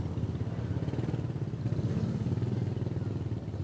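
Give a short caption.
Motorcycle engine running at a steady road speed, heard from the rider's own bike, with a rapid even pulse of engine firing and some road and traffic noise around it.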